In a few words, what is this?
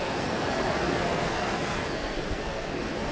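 water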